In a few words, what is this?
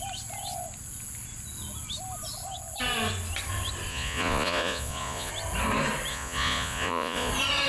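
bicycle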